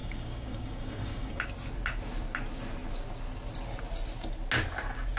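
Saffron milk poured from a small glass bowl into a pan of roasted moong dal, then a wooden spatula stirring the wet mixture, with a few light clicks and one sharper knock against the pan about four seconds in, over a low steady hum.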